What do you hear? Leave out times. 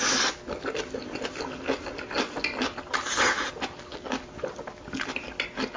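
Close-miked eating of kimchi-wrapped spicy chicken noodles.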